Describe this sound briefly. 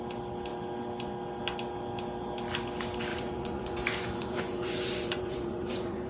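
Irregular light popping and ticking from an empty electric hot pot and grill heating on max for the first time, which the owner takes for new-coating residue burning off.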